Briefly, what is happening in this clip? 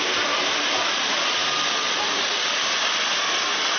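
Ground fountain fireworks spraying sparks with a steady, loud hiss.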